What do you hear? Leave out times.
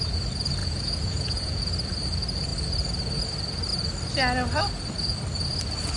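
Crickets singing in a steady, high-pitched chorus, with a few faint, short voice sounds over it.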